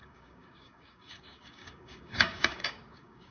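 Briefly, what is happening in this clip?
Kitchen knife slicing an orange into thin discs, the blade sawing through peel and flesh and tapping the cutting board with each cut.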